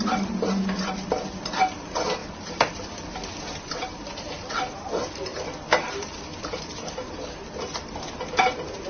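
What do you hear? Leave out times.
Shredded dried scallops sizzling in oil in a pan while a plastic spatula stirs them, scraping and tapping against the pan.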